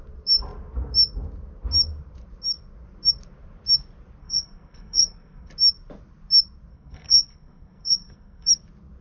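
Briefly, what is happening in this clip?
Female Daurian redstart calling.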